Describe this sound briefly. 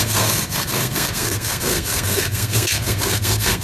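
Cloth wiping a motorcycle's chrome exhaust and spoked wheel by hand, a fast back-and-forth rubbing.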